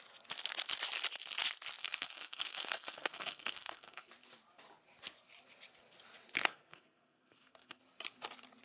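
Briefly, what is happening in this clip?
Packaging of a trading-card mini box crinkling and tearing as it is opened, dense and crackly for most of the time.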